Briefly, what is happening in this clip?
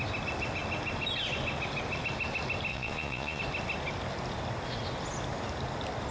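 Birdsong outdoors.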